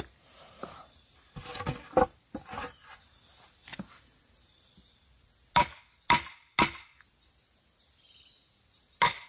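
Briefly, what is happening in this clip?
Bamboo being chopped with a blade.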